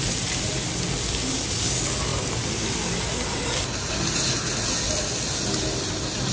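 Hyogo wagyu beef searing on a teppanyaki steel griddle: a steady sizzling hiss.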